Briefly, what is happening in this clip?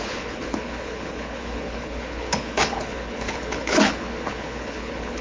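Cardboard mailing box being handled, turned over and slit open along its taped flap with a knife blade: scattered taps, rustles and scrapes.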